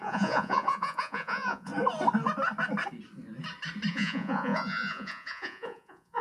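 A toddler laughing hard in repeated bursts, breaking off briefly about five and a half seconds in.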